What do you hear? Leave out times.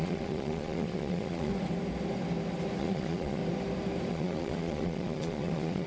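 Cabin noise of an Airbus A319-111 taxiing on its CFM56 turbofans: a steady engine drone with a low hum and a higher whine.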